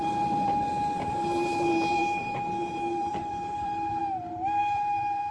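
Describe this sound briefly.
OKz32 steam tank locomotive hauling a train of vintage carriages approaches and passes, its rumble and clatter growing steadily louder.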